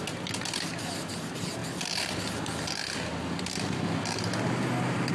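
Spray-paint can hissing in two short bursts, about two and three seconds in, amid scattered clicks and rattles of cans being handled, over a steady low hum.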